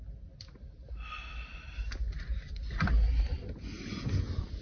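A door being opened by its knob, with soft rustling and shuffling and a sharp latch click about two and a half seconds in.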